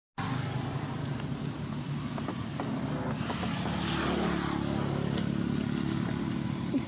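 Engine hum of a passing motor vehicle, growing louder through the middle and easing off again, with a single sharp click near the end.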